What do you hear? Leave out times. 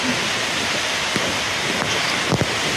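Steady hiss of falling and splashing water in an indoor waterpark lazy river, with scattered small drips and splashes.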